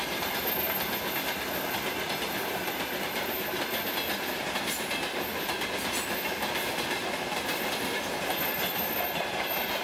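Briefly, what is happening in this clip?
Freight train wagons (boxcars, gondolas and hopper cars) rolling past at a steady speed: a continuous, even noise of steel wheels running over the rails.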